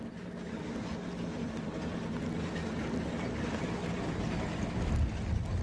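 Dump truck engine and tyres on a gravel road, the noise building steadily and loudest near the end as the truck draws close.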